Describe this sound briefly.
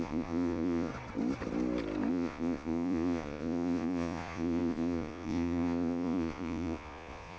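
2022 GASGAS EC250 two-stroke dirt bike engine worked hard on and off the throttle, its note rising and falling with many short cuts between bursts of revs.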